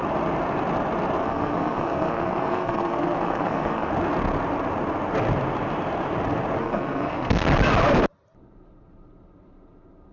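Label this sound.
car horn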